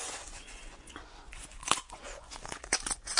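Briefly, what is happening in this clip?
Crab claws being bitten and chewed: irregular sharp crunches of shell cracking between the teeth, with softer chewing between them.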